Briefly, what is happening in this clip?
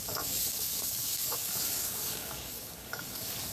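Food sizzling in a hot iron wok while a steel ladle stirs and scrapes it.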